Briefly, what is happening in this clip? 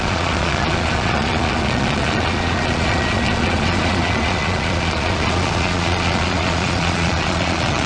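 The Caterpillar C6.6 ACERT six-cylinder diesel of a Challenger MT525B tractor running at a steady, low engine speed while the tractor is driven slowly.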